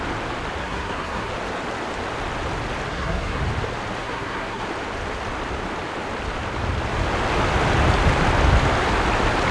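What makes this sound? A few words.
stream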